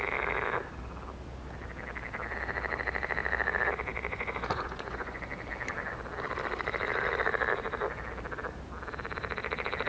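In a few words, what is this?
frog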